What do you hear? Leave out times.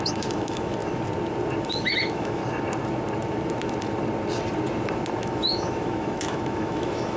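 Pacific parrotlet gnawing and shredding a piece of cork: scattered small crunching clicks, with a handful of short high chirps.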